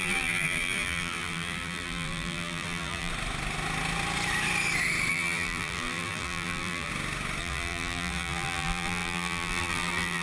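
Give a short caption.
Go-kart engine running at speed, its pitch climbing as it accelerates and dropping off as it slows for the corners, over and over through the lap.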